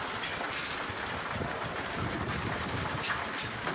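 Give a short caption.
Vibrating grizzly feeder of a rock crushing plant running loaded with limestone.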